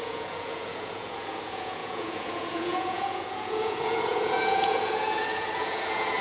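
Live string quartet playing long bowed notes that slide slowly upward in pitch, several tones sounding at once. They swell to their loudest about halfway through, then ease off.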